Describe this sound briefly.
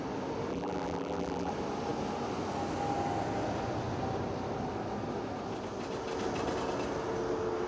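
Excavator's diesel engine and hydraulics running steadily, with a whine that drifts up and down in pitch.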